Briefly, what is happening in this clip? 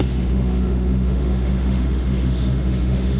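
Race motorcycle engine idling steadily while the bike stands still.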